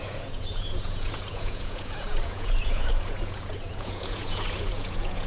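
Small waves lapping against a rocky shoreline, with wind buffeting the microphone, loudest about two and a half seconds in.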